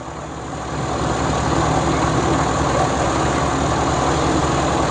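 1925 Maxwell's four-cylinder engine picks up speed over the first second or so, then runs steadily. It is running on fuel poured in by hand while its vacuum-tank fuel feed is suspected of starving it.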